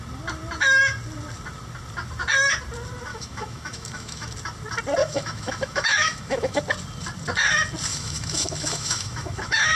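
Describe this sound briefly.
Bantam chickens clucking.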